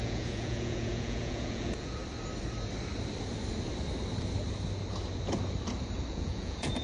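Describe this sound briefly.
CPTM Series 2100 electric train standing at the platform, humming steadily.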